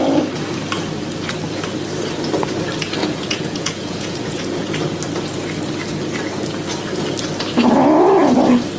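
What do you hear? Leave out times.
Nine-week-old kitten growling to guard a chunk of chicken.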